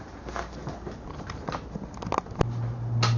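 Scattered light clicks and crackles from hand-turning the bare ZS155 pit bike engine (spark plug out) at its rotor, after checking the valves don't hit the piston. About two and a half seconds in there is a sharp click, and then a steady low hum sets in.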